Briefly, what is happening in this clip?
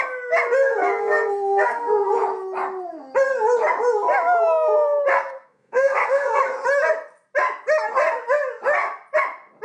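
A dog howling in long, drawn-out calls that waver and slide down in pitch, broken by a few short pauses.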